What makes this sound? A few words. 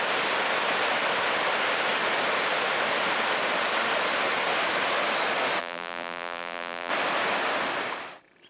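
waterfall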